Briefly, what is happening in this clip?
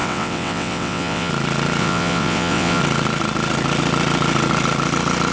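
Home-built 65 cc three-cylinder five-stroke model engine running, its central cylinder re-expanding the exhaust of the two outer ones.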